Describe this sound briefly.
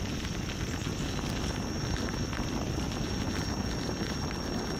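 Wind buffeting the microphone over the rolling of a Gotway MSuper3 electric unicycle's tyre on a packed gravel path: a steady low rumble with a few small ticks, under a faint steady high whine.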